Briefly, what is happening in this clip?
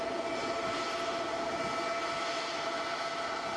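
Vickers VC10's four rear-mounted Rolls-Royce Conway jet engines running at taxi power as the aircraft taxis: a steady jet rush with one clear whining tone held through it.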